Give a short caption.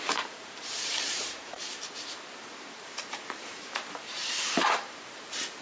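Sunpak Ultra 4STM tripod legs and flip-lever leg locks being handled: a few scattered clicks with light rubbing between them.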